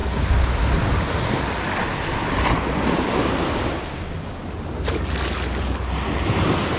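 Ocean surf washing onto a beach, with wind rumbling on the microphone and a few brief clicks.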